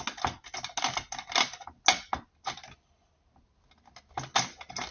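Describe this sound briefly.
Plastic felt-tip markers clattering against each other and the cup as a hand rummages through them.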